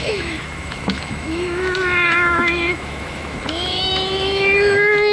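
A child's voice holding two long, steady notes, the second a little longer and rising slightly in pitch, with scattered clicks and a loud sudden sound right at the end.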